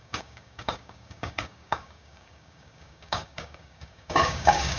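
A scatter of light clicks and taps, then, about 4.1 seconds in, chopped garlic hits a little hot oil in a non-stick wok and starts sizzling steadily, with small crackles.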